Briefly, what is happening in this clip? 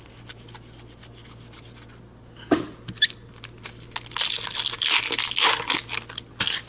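Hockey card pack wrapper crinkling and tearing as a pack is opened and its cards are handled.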